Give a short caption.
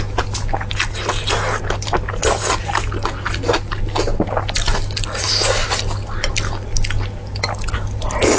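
Close-miked eating: chewing and biting on hot pot meat and enoki mushrooms, with wet mouth sounds and chopsticks clicking and scraping against the metal pot. Several louder drawn-out mouth noises come in between, over a steady low hum.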